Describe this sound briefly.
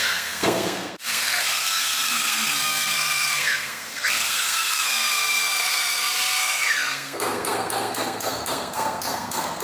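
Electric hand drill boring into wood in three short runs, its motor whine sliding in pitch as the trigger speeds it up and lets it slow.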